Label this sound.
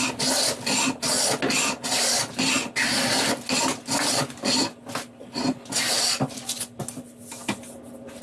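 hand plane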